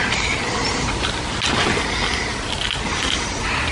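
A few faint clicks and scrapes of a baby gnawing on a banana Baby Mum-Mum rice rusk, her teeth scraping the cracker.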